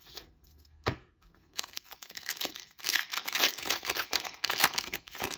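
Foil Pokémon Champion's Path booster pack wrapper being torn open and crinkled by hand: a dense crackling run of rips lasting about four seconds, starting about one and a half seconds in. A single light tap comes just before it.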